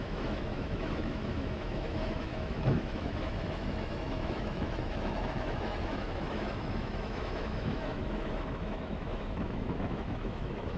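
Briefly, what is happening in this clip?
Cab noise of an Ashok Leyland tourist bus cruising on a highway: a steady drone of engine and road noise.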